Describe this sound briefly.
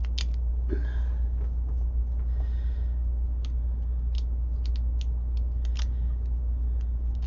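Small clicks and soft crinkling of plastic wrap being picked at and pulled off a roll of washi tape by hand, over a steady low hum.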